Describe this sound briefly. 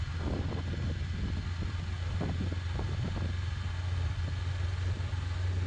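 Motorcycle ride heard on the bike's camera microphone: engine running under heavy, steady wind rumble.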